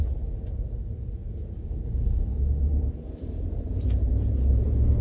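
Low rumble of a vehicle's engine and road noise heard from inside the cabin as it drives off. It dips briefly about two and a half seconds in, then builds again as it picks up speed, with a few faint ticks.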